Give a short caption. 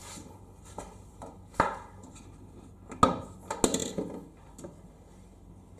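Hard plastic knocks and clicks from the salt reservoir of an Indesit DIE 2B19 dishwasher being handled in its stainless-steel tub: the salt funnel lifted out and the reservoir cap screwed shut.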